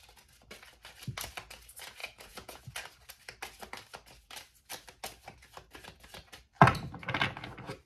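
Deck of tarot cards being shuffled by hand: a quick, irregular run of card clicks and snaps, with a louder flurry near the end.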